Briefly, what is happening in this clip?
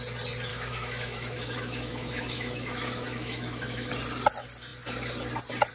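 Wet white acrylic paint being spread over a canvas with a plastic spreader.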